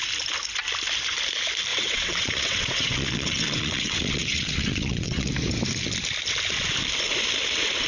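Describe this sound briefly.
White shepherd dogs running and splashing through shallow lake water, with sloshing and splashing that swells and eases as they chase, over a continuous low rumble.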